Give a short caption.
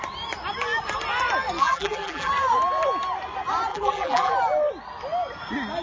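A few people close by shouting and cheering loudly.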